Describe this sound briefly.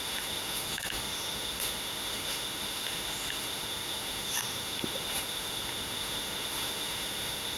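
A steady, unbroken high-pitched drone of insects in tropical forest, holding one pitch. Scattered sharp clicks break in now and then.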